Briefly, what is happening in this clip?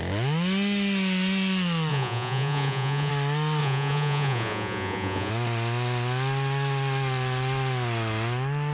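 Two-stroke chainsaw revving up to full throttle and cutting through ash wood; its engine pitch sags several times as the chain bogs in the cut and picks back up in between.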